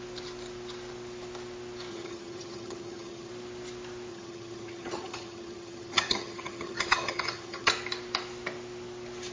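Small wrench clicking against the metal nut of a coax cable connector while tightening it on a plastic exterior junction box: a quick run of sharp clicks about six seconds in, after a few faint ticks. A steady low electrical hum runs underneath.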